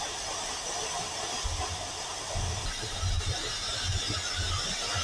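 A steady high hiss of outdoor ambience, with soft low thumps scattered irregularly through it.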